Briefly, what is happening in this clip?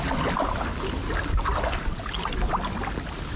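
Kayak paddling on calm water.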